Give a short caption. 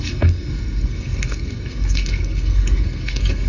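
Pomeranian chewing and gnawing a raw pork backbone: steady chewing broken by scattered crunches and sharp cracks of bone.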